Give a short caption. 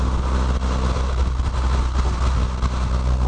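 Fiat 500 Abarth's turbocharged 1.4-litre four-cylinder cruising at low revs, heard from inside the cabin: a steady low exhaust drone through a catless downpipe and Ragazzon cat-back twin-muffler exhaust.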